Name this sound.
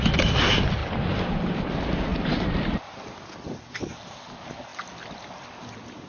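wind noise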